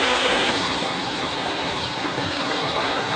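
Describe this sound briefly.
Pike fish cutlets sizzling in hot oil in a frying pan, a steady crackling hiss.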